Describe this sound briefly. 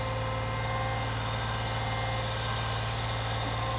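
Brick lorry's engine running steadily to drive its truck-mounted hydraulic crane.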